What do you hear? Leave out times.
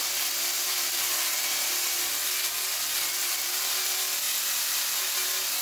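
Corded electric drill spinning a hook-and-loop sanding disc against jujube wood: a steady motor whine over the rasp of abrasive on wood. The pitch wavers a little as the disc is pressed and eased.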